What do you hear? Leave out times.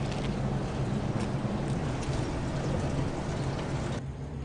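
Hot oil sizzling as food deep-fries in woks over gas burners, a steady hiss with a low hum underneath.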